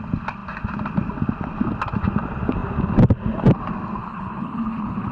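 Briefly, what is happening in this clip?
Underwater pool sound through a submerged camera.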